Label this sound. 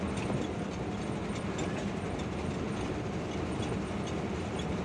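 bus horn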